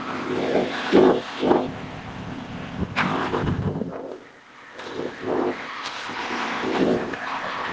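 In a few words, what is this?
truck engine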